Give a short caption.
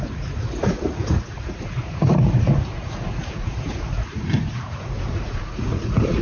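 Two dull thuds.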